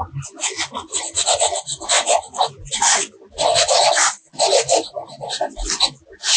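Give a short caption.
Fountain pen nib scratching across steno notebook paper as cursive is written, in many short, irregular strokes with brief pauses between words.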